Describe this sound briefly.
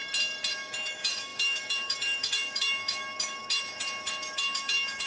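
Grade-crossing warning bell ringing continuously in quick, evenly spaced strokes.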